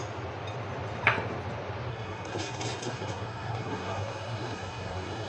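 Small peeled onions being dropped by hand into a glass bowl of vinegar water: a few light knocks and a brief ringing clink about half a second in, over a steady low hum.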